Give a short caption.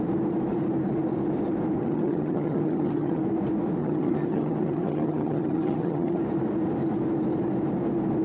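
Steady jet engine and airflow noise inside the cabin of a Southwest Airlines Boeing 737 in flight, an even rush with a constant mid-pitched hum.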